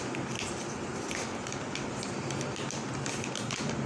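Clear plastic parts bag crinkling and rustling in the hands, with irregular short crackles.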